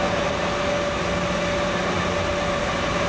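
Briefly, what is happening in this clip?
A steady machine hum of several constant tones.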